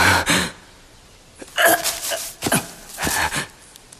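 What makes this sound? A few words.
human breathing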